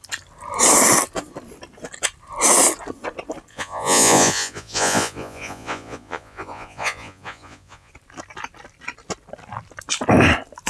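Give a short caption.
Close-up eating sounds.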